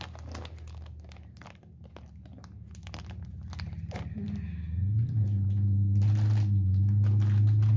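A plastic candy bag of Swedish Fish Mini crinkling as it is handled. From about four and a half seconds in, a steady low hum comes in and grows louder.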